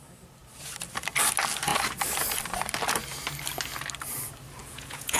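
A quick, irregular run of scrapes and clicks that starts about half a second in and continues almost to the end.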